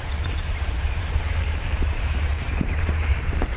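A steady, high-pitched insect chorus of crickets or cicadas, with a constant low rumble underneath.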